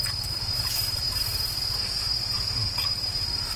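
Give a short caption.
Insects droning steadily at a high pitch, with a few faint clicks and taps.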